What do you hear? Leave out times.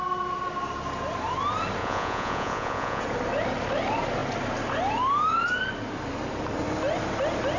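Emergency vehicle siren.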